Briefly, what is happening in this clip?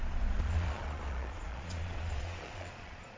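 A motor vehicle passing by.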